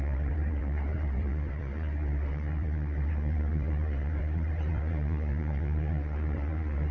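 Tour boat's motor running steadily, a constant low drone.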